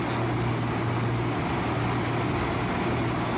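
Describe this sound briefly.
Engines of a long row of moored water-pushing boats running steadily together, a constant low hum over the rush of churning river water, as they drive floodwater downstream.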